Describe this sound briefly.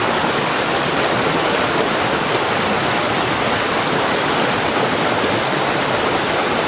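Water falling at a rapid rate underground: a steady, unbroken rush of falling water.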